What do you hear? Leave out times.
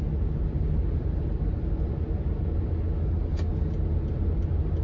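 Car driving at motorway speed on a wet road: a steady low engine and drivetrain drone over tyre and road noise.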